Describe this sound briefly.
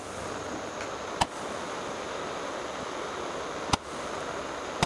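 Roman candle firing.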